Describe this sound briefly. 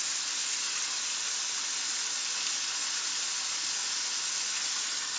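Bathroom sink faucet running in a loud, steady rush into the basin, the stream splashing over hands and a makeup brush being lathered and rinsed under it.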